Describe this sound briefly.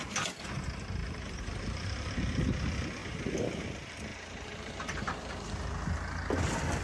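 Heavy scrapyard machinery running with a steady low engine drone while a car body is torn apart.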